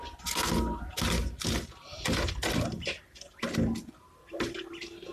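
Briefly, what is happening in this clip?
Quails pecking at and scuffling over a locust on a dusty board floor: irregular knocks, taps and scuffs, about a dozen, unevenly spaced.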